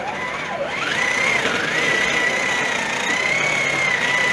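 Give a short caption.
Radio-controlled model tank's drive whining as it crawls forward.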